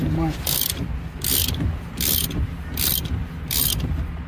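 Ratchet wrench clicking in repeated short strokes, about one every three-quarters of a second, as a bolt is tightened down.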